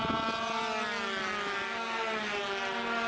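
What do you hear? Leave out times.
Several small racing motorcycles at high revs, their engine notes overlapping and repeatedly rising and falling as they come down the straight and pass.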